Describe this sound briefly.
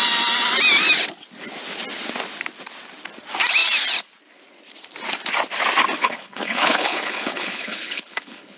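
Cordless drill turning an ice auger through wet ice.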